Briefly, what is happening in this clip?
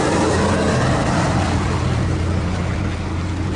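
Car engine running at low speed, heard inside the cabin.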